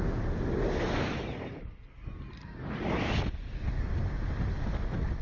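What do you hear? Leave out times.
Wind rushing over the microphone of a camera mounted on a Slingshot reverse-bungee ride capsule as it flies and bounces. The rush comes in surges.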